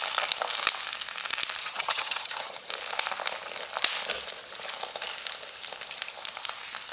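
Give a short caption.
Sun-dried sago (sabudana) papad deep-frying in hot oil: a dense sizzle with fine crackling as the papad puffs up and expands.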